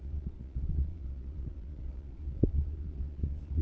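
A low rumble with irregular soft thumps, one of them stronger about two and a half seconds in.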